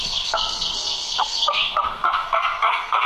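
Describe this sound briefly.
Turkey calls.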